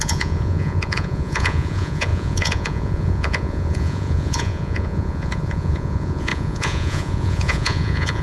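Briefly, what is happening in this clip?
Irregular small metallic clicks and taps of a hand tool working the screws of a Prusa XL 3D printer's tool head, over a steady low hum.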